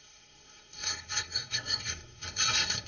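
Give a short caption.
Steel hand file scraping back and forth across a wootz steel katana blade clamped in a vise, in rapid rasping strokes with a metallic ring.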